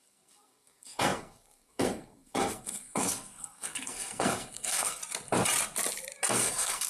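A metal shovel scraping and dumping soil and stones into a trench over electrical conduit pipes: a run of gritty scrapes and thuds, roughly one every half second to second, starting about a second in.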